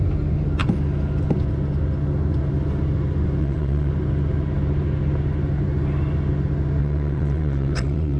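Tigercat 610E skidder's diesel engine running at a steady speed, a low even drone. A few sharp clicks stand out over it, two about half a second in and two near the end.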